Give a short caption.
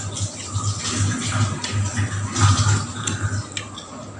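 Close-up eating sounds: wet chewing and lip-smacking, with irregular small clicks as fingers press and mix rice on a banana leaf.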